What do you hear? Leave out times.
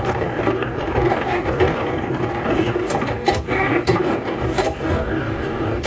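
Cricut cutting machine cutting a printed design out of an iron-on transfer sheet. Its carriage and roller motors whir steadily as the blade traces the thin outlines, with a few brief clicks.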